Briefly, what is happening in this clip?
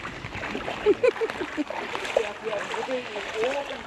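Shallow floodwater sloshing and splashing around bare feet wading through it, with scattered short splashes.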